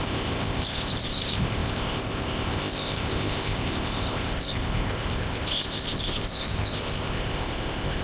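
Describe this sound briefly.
Small songbirds calling: scattered sharp high chip notes throughout.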